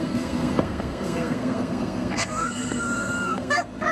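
Electric bounce-house blower running steadily, a constant low drone as it inflates the bounce house. About two and a half seconds in, a brief high-pitched tone rises, holds for about a second and falls away, and voices come in near the end.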